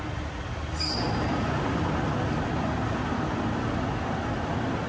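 Rumble of a driverless people-mover train heard from inside the car as it runs along its track, with a sharp click about a second in, after which the running noise gets louder.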